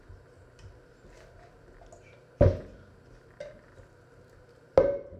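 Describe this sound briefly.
Stainless steel mixing bowl clanking as dough is kneaded and worked by hand in it.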